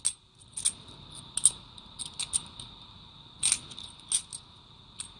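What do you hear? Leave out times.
50p coins clicking and clinking against each other in the hands as they are handled and sorted one at a time, with light sharp clicks.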